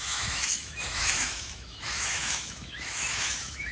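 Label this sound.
broom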